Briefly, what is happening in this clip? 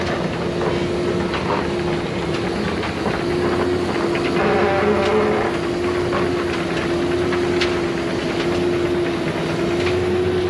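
Heavy construction equipment with diesel engines running steadily.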